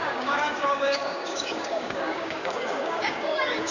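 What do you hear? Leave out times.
Voices shouting and chattering during a youth futsal match, with a few sharp knocks of the ball being kicked on the wooden floor.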